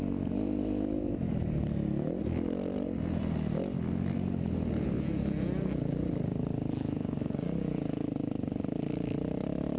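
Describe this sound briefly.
2011 KTM 350 XC-F's single-cylinder four-stroke engine being ridden hard, its pitch rising and falling again and again as it revs up through the gears and backs off.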